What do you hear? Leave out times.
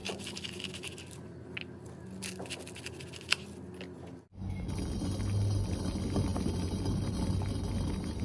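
Knife slicing lemongrass stalks on a plastic cutting board, a run of sharp cuts.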